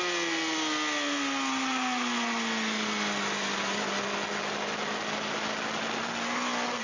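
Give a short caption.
BMW S1000RR's inline-four engine at speed on track, with wind rush.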